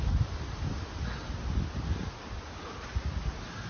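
Wind rumbling on the microphone, with leaves rustling in the trees.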